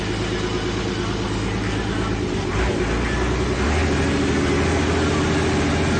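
Massey Ferguson 399 tractor's diesel engine running steadily. Its note rises about two and a half seconds in and steps up again about four seconds in.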